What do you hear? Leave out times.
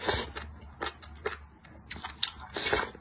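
Close-miked eating of spicy enoki mushrooms: wet chewing with many quick crisp clicks, broken by several longer slurps as strands of mushroom are sucked in.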